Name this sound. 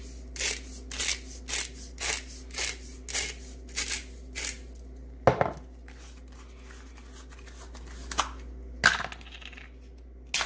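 pepper mill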